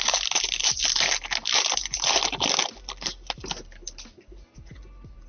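Foil wrapper of a 2014 Elite Extra Edition baseball card pack being torn open and crinkled by hand for about three seconds, then a few light rustles and clicks as the cards are slid out.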